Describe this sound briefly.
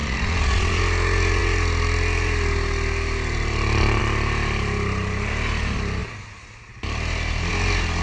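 Yamaha Grizzly 600 ATV's single-cylinder four-stroke engine running under load as it is ridden through mud, its pitch rising and falling with the throttle.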